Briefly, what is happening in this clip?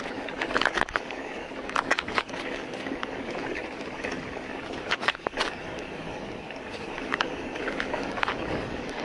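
Mountain bike tyres rolling over loose gravel and stones on a dirt track.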